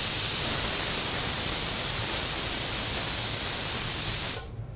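Loud, steady hiss of noise lasting about four and a half seconds, starting and cutting off abruptly.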